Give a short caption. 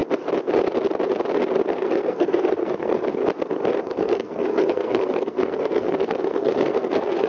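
Steady drone of a car driving at speed: engine and tyre noise on tarmac with a rushing hiss, even throughout.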